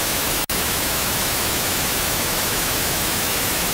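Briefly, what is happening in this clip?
Analog television static: a loud, steady hiss, strongest in the high end.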